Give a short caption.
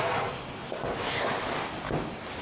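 Handling noise as a fondant-covered cake on its board is lifted and flipped over: scattered knocks and clicks of board and tools on the worktop.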